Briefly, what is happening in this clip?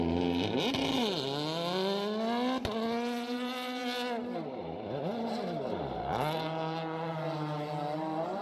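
Hyundai i20 WRC rally car's 1.6-litre turbocharged four-cylinder engine revving hard, its pitch swinging up and down over and over, with tyre squeal as the car spins donuts and drifts on tarmac.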